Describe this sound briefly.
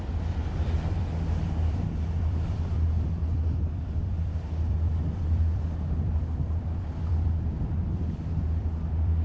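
Low, steady drone of a passing river tour boat's engine over the wash of choppy water and wind on the microphone.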